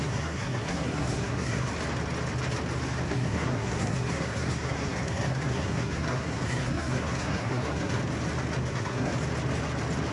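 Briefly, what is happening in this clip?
Combine harvester running stationary with its feeder house chain-and-slat conveyor turning at speed: a steady mechanical drone with a strong low hum.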